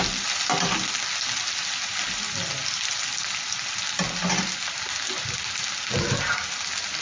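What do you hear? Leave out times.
Diced potatoes sizzling in hot oil in a steel kadhai, with a flat spatula scraping and clinking against the pan now and then as they are stirred.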